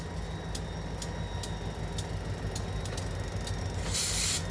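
Indiana & Ohio Railway diesel locomotives rolling slowly past, their engines running with a steady low rumble and sharp clicks about twice a second. About four seconds in there is a short burst of hiss, followed by a brief high squeal.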